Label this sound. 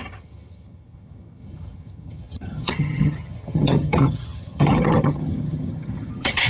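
metal clinks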